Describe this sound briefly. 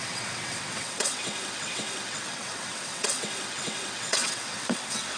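A large knife chopping into the husk of a hand-held tender coconut.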